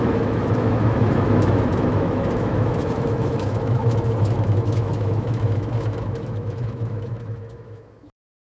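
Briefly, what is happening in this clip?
Rimac Nevera R's electric motors under full-throttle acceleration, heard from inside the cabin.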